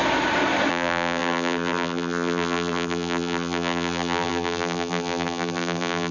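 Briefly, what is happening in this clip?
Aerial ladder fire truck's diesel engine running as it manoeuvres.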